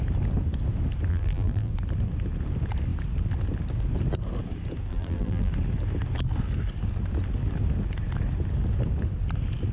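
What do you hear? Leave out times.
A car driving on a wet road: a steady low rumble of engine and tyres with a rushing hiss, and scattered faint ticks.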